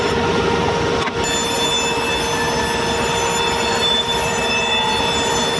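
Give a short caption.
Table saw running with a steady whine while plywood drawer parts are crosscut on a sled.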